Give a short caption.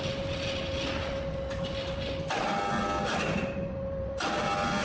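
Steady machinery hum with a thin steady whine.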